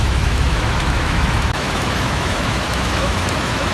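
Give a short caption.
Steady rain falling on the road and pavement, an even hiss throughout.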